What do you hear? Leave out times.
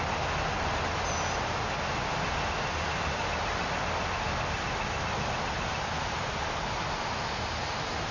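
Steady, even hiss of outdoor background noise.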